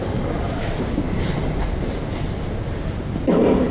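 A single cough about three and a half seconds in, over a steady low background noise.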